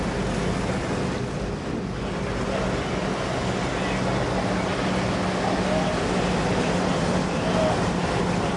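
A boat's engine running at a steady, unchanging pitch as the boat motors along, over the rush of wind and water.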